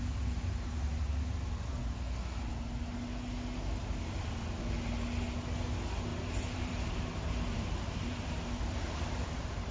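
Bus engine and road noise heard from inside the moving bus: a steady low rumble with an engine drone that eases about seven seconds in.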